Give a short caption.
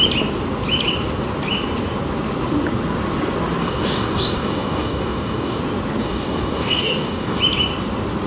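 Small songbirds calling.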